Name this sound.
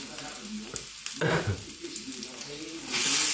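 frying food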